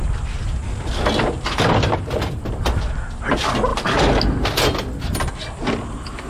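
Scrap metal being shifted around in a pickup truck bed: a string of metal scrapes, clanks and knocks.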